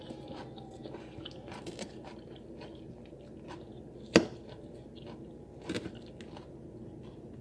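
Close-up crunchy chewing of a fresh salad of lettuce and red cabbage, with faint crackles throughout and a fork clicking on the plate. A sharper knock comes about four seconds in, and a smaller one at about six.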